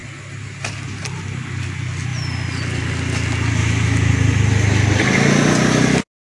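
A motor vehicle's engine hum growing steadily louder as it approaches, then cut off suddenly near the end. A bird gives two short falling whistles.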